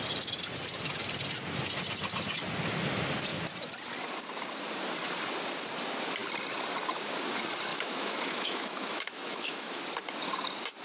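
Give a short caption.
Hand-sanding a peeled wooden branch with sandpaper.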